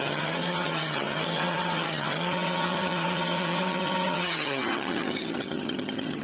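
Kawasaki TJ27 two-stroke brush-cutter engine being revved by hand. It goes up and down in a few quick throttle blips, holds at a higher speed for about two seconds, then falls back to idle, and goes quiet suddenly near the end.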